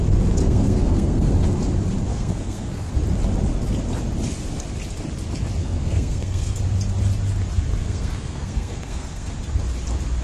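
Wind rumbling on the microphone of a handheld camera being walked outdoors, with an even hiss and small scattered clicks of handling.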